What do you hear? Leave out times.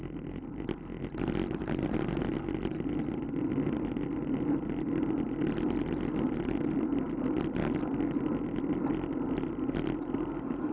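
Steady wind and road rumble from a bicycle-mounted camera riding in traffic.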